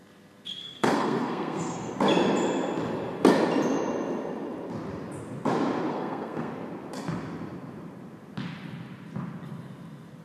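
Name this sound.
tennis ball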